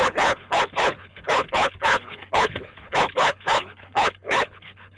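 A small dog barking in quick sharp bursts at a moving windshield wiper, about three or four barks a second, stopping near the end.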